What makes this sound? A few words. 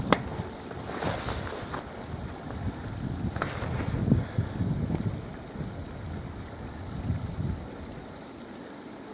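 wind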